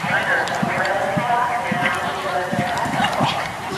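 Hoofbeats of a horse cantering on grass, a run of dull thuds about two to three a second, with voices talking in the background.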